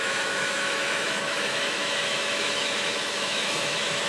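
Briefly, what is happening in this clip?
Two sharp clicks.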